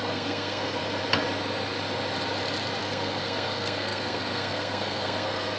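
Steady hiss of pancake batter frying in a pan over a gas burner, with one light clink about a second in as the pan is shifted on the hob.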